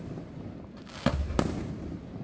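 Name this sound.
fireworks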